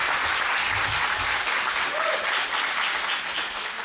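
Audience applauding, gradually fading out toward the end.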